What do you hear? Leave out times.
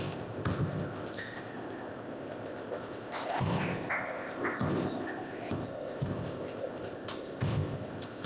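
A basketball bouncing on a hardwood gym floor in a handful of scattered bounces, ringing slightly in the large hall, over faint background chatter.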